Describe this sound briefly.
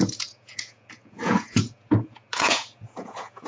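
Handling noise from a sealed trading-card box being opened: cardboard and plastic wrap rustling and scraping, with irregular short taps and clicks as the lid comes off and the white inner card boxes are lifted out.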